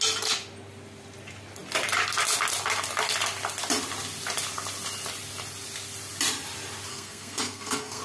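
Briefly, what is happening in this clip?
Perforated metal skimmer clinking and scraping against a deep frying pan as potato wafers are stirred and lifted out of hot oil, over a steady sizzle.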